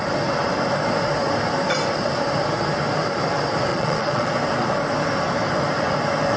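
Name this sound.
gas burner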